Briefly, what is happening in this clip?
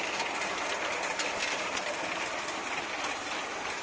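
Tractor engine running under load with the clatter of a tractor-mounted reaper's cutting mechanism working through wheat.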